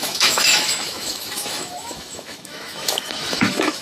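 A dog at close range making short, noisy sounds in the first second, followed by a few sharp knocks near the end.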